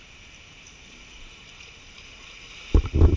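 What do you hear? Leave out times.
Sea water sloshing and gurgling around a camera that dips in and out of the waves, with several loud splashing rushes of water breaking through a steady watery hiss.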